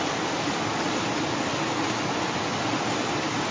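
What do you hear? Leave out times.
Rain falling steadily: a constant, even rush of drops that holds the same strength throughout.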